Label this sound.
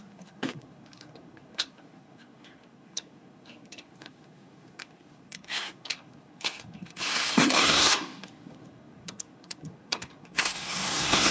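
impact wrench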